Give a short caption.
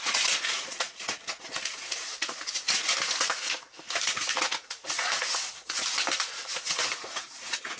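Paper flour bag crinkling and rustling as hands grip and work its top.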